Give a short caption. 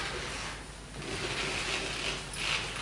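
Marker pen rubbing across a whiteboard in several writing strokes.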